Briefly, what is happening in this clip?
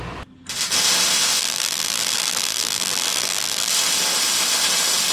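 Electric arc welding on the seams of steel wall sheets.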